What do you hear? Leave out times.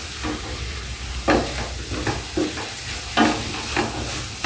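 Wooden spatula scraping and knocking against a metal kadai as diced potato and vegetables are stirred while sautéing.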